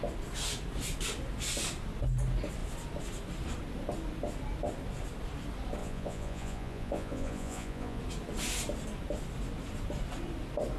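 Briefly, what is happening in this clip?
Felt-tip marker writing on a whiteboard: faint scratching and squeaking strokes of the tip.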